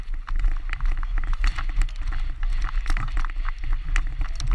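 Wind buffeting a helmet-mounted camera's microphone as the wearer moves on the field, with irregular clicks and knocks of lacrosse sticks, gloves and pads, and a sharper knock near the end.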